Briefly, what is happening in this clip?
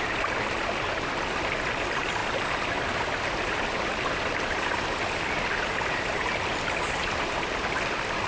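A fountain's water splashing and trickling steadily, without a break.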